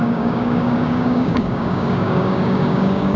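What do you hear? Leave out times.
Car engine accelerating hard at full throttle, its pitch climbing through the gears.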